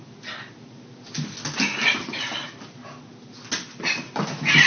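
Small dogs playing, with a run of short, irregular dog sounds starting a little over a second in and loudest near the end.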